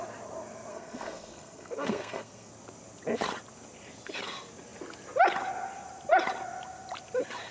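A dog whining and barking: a held whine at the start, then a few short barks, the two loudest near the end each trailing off into a whine.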